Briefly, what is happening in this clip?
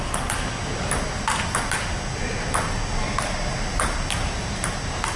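Table tennis rally.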